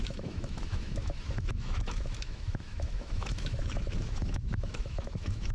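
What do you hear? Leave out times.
Mountain bike clattering down a stony dirt trail: a rapid, irregular run of knocks and rattles from the tyres, frame and chain jolting over stones and roots, over a steady low rumble of rolling and wind on the microphone.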